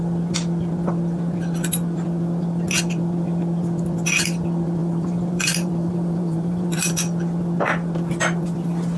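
A steady low hum with about a dozen small sharp clicks and ticks scattered through it, the loudest about seven and a half seconds in.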